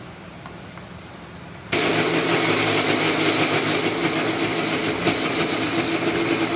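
Electric mixer grinder starts up suddenly about one and a half seconds in and runs steadily at full speed, wet-grinding soaked lentils and rice into dosa batter.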